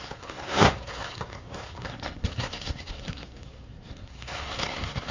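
Plastic Amazon bubble mailer crinkling as it is handled and opened, with a brief, louder burst about a second in and denser crinkling near the end.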